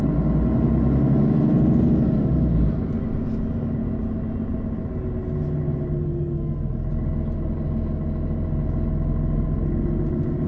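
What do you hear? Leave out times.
Mercedes-Benz O 530 Citaro city bus engine accelerating.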